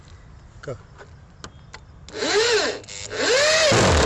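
Cordless drill-driver driving screws into timber, in two runs: one about two seconds in and a longer one near the end. In each run the motor's pitch rises and then falls. A few light knocks come before the first run.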